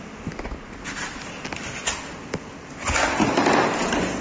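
Handling of a split air conditioner's plastic indoor unit: a few light clicks and knocks, then about a second of louder rubbing and rustling about three seconds in.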